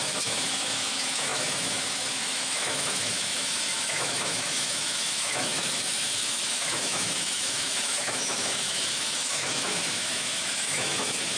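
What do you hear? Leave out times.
Automatic pail handle forming machine running through its cycle.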